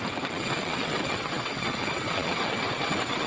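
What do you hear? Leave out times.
Band sawmill running, its blade ripping lengthwise through a meranti log: loud, steady machine noise with a high whine.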